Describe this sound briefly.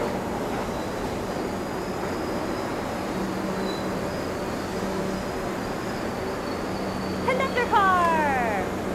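R62 subway train on the NYC 3 line rolling into an underground station and slowing to a stop.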